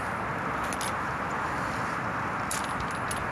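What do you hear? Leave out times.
Replica Springfield 1903A3 drill rifle with fixed bayonet being spun and caught: a few scattered light metallic clicks and rattles from the rifle's hardware and the catches, over a steady rushing outdoor noise.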